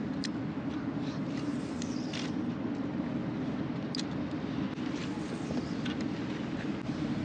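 Steady rushing of wind on the microphone, with a faint click about half a second in and another about four seconds in.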